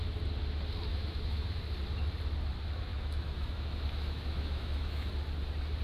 花瓶岩, Hsiao Liouciou Island - At the beach
At the beach, Sound of the waves, Tourists are dabble
Pingtung County, Taiwan, 1 November 2014